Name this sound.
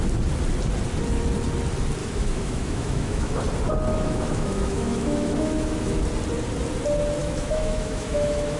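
rain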